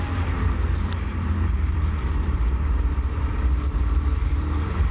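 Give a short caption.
Camaro street stock race car's engine at racing speed, heard from on board, its note climbing under throttle and dropping off for each corner, over and over lap after lap.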